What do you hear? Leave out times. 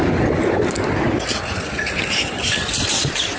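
Handling noise and a few light knocks from gloved hands working a fishing magnet and its rope as it is cleared and thrown back out, over a steady low rumble.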